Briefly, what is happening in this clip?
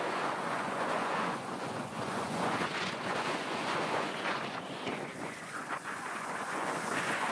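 Skis hissing and scraping over groomed snow on a downhill run, mixed with wind rushing over the microphone.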